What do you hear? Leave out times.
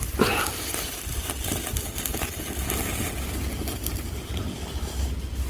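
Hand-held sparkler fizzing and crackling as it burns against a nylon jacket.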